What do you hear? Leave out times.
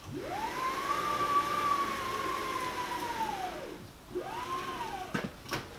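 Stepper motors of a belt-driven CNC router driving the gantry through a series of moves, the machine's first motion under its controller: each move is a whine that rises in pitch as it speeds up, holds, and falls as it slows down.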